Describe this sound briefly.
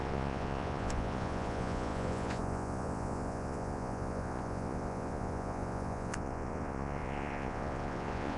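Steady low rumble of city road traffic.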